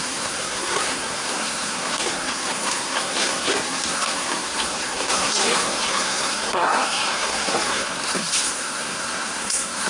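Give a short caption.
A steaming pot of Shin Ramyun boiling, with light clinks of tongs and chopsticks.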